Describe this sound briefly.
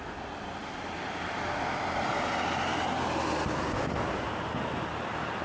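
Fireworks shells bursting.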